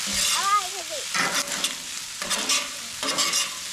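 Fried rice sizzling on a steel flat-top griddle, with a metal spatula scraping and stirring it across the hot surface in repeated strokes.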